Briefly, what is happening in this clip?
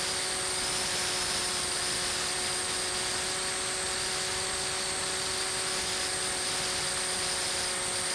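Bixler 2 RC plane's brushless electric motor and pusher propeller running at a steady, unchanging whine at constant throttle, heard through the onboard camera, over a steady rush of air noise.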